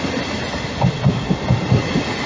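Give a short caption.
Passenger coaches of a regional train rolling past a station platform: a steady rumble with clusters of wheel clacks over the rail joints.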